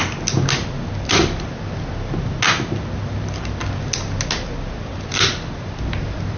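Leica M4-2 rangefinder's film advance lever being wound and its shutter released, a string of sharp mechanical clicks, the loudest about a second in and again near the end, as the freshly loaded film is wound on.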